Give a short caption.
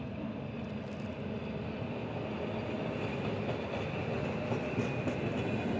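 Blue ZET street tram rolling past on street rails.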